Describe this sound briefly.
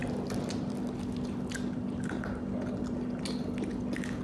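Close-up chewing and biting into breaded fried chicken.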